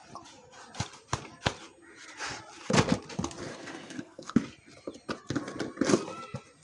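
Cardboard shipping box being folded shut by hand: flaps creasing and rubbing, with an irregular run of sharp crackles and taps, the loudest about three seconds in and again at six and a half.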